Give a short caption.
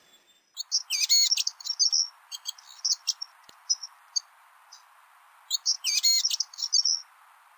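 Mountain wren (Troglodytes solstitialis) singing.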